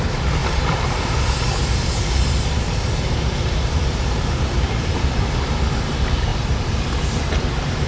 Sound of the waves, Shipbuilding Factory Sound
Zoom H2n MS+XY +Sptial Audio